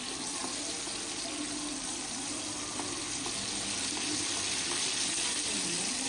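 Salted Indian mackerel frying in shallow oil in a nonstick pan: a steady sizzle.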